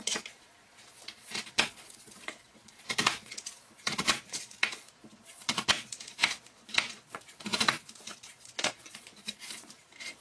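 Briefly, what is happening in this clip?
Crinkle-cut (wavy-blade) knife chopping peeled celeriac on a plastic cutting board: a long series of sharp knocks at an uneven pace.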